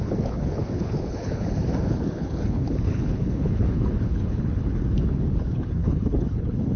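Steady wind buffeting the microphone over the wash of choppy sea water, with a few faint ticks.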